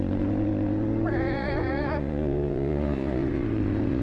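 Thumpstar 140cc pit bike's single-cylinder four-stroke engine running under throttle while riding, its pitch dipping and climbing back twice.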